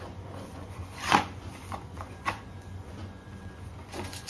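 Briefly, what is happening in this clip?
Kitchen utensils and dishes being handled: scattered clicks, taps and clinks at irregular intervals.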